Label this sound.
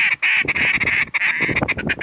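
duck call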